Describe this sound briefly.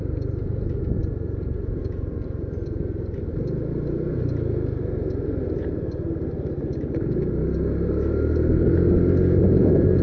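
Motor scooter engine running while riding along a street, a low rumble with road and wind noise.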